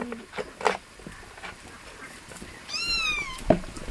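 A cat meows once about three seconds in: a single drawn-out, high call that rises slightly and then falls. Soft crackling from the charcoal embers is heard under it.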